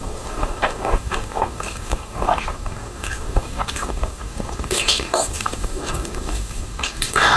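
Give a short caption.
Close-miked chewing of saucy black bean noodles: wet mouth clicks and smacking throughout, with a few louder slurps as forkfuls of noodles are drawn into the mouth.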